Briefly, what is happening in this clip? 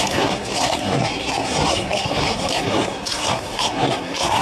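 Thick freezer frost being crunched and scraped.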